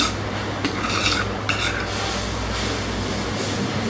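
Restaurant ambience: dishes and cutlery clink a few times in the first two seconds, over a steady low hum.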